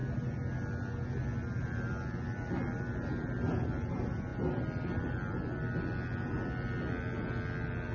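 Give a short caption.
Corded electric pet hair clippers buzzing steadily as they cut through a dog's long white fur.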